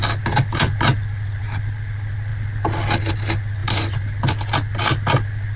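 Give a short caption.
Carving knife slicing small chips from Alaskan cottonwood bark: scattered short cuts.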